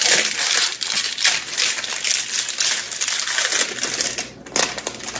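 Plastic wrapper of a gingerbread Oreo cookie pack crinkling and crackling as it is handled and torn open, in an irregular run of rustles that dies down about four and a half seconds in.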